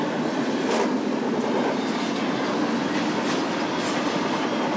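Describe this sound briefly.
BNSF intermodal freight train rolling past: a steady rumble of wheels on the rails, with an occasional click.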